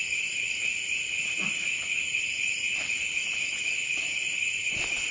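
Night insect chorus: crickets or similar insects holding two steady shrill tones. About three and a half seconds in, a higher rhythmic chirping joins in.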